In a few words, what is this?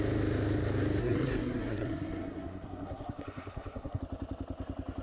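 motorcycle engine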